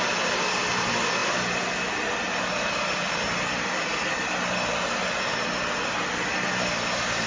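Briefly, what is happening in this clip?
Dyson Ball upright vacuum cleaner running steadily, a constant rush of air with a thin high whine from the motor, as it is pushed over a floor mat.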